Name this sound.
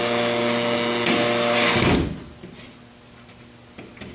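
cordless drill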